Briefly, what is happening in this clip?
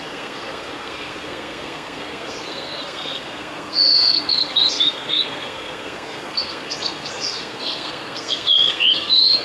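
Male blue-and-white flycatcher singing.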